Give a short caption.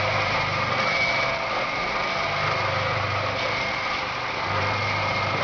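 Nut roasting machine running steadily: a constant mechanical hum with a high, even whine over a hiss, and no starts or stops.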